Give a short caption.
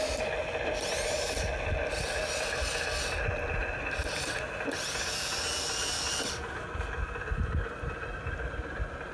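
LGB G-scale diesel shunting locomotive running, its Massoth sound decoder giving a steady diesel engine sound over the motor and gear whine. There are several spells of hiss and scattered sharp clicks.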